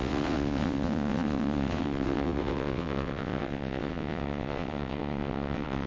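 Train running at speed, a fast, even run of beats over a heavy rumble that begins to fade near the end.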